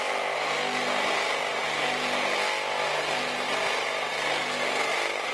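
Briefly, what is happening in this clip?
Electric motor coupled shaft-to-shaft to a generator, running steadily under the load of a bank of incandescent lamps. The running sound is continuous, with a slow, regular waver in its lower notes.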